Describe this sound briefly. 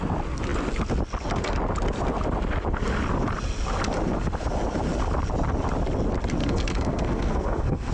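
Heavy wind noise on a GoPro microphone during a fast mountain-bike descent on a dirt trail, mixed with tyre roar and frequent small clatters and knocks from the bike over the rough ground.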